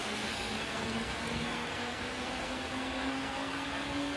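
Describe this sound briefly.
Nankai electric train pulling out and accelerating away, its motor whine climbing slowly in pitch over the steady rumble of wheels on rail.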